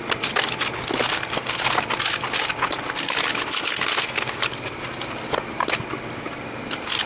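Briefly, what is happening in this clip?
Metallized anti-static component bags crinkling as they are handled, in repeated bursts of crackling separated by short quiet gaps, with a few single sharp clicks between them.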